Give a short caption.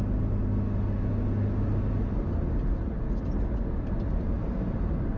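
Car on the move: steady low rumble of engine and road noise.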